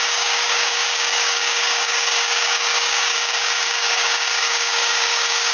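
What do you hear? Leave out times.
A DIY CNC router's spindle spins up.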